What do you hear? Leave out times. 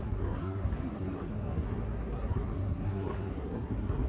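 Water taxi under way: a steady low engine drone with water rushing along the hull and wind buffeting the microphone.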